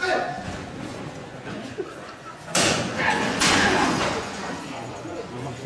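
Men's voices talking in a group, with a sudden loud bang about two and a half seconds in followed by a second or two of noisy clatter.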